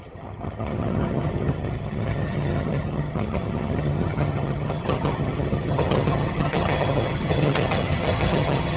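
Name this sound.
train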